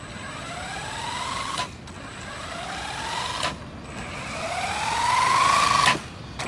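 Three rising siren whoops, each climbing in pitch and cutting off abruptly, each one louder and longer than the last, with a fourth starting near the end.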